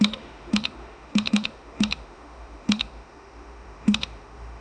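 Key clicks from typing on a smartphone's on-screen keyboard: about nine short, sharp taps, unevenly spaced, as a word is entered letter by letter.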